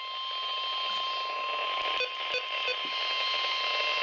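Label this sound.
weather radio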